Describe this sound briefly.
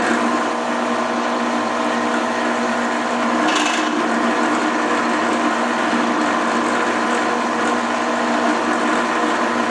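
Drill press motor and spindle running steadily while a center drill works holes in a metal block.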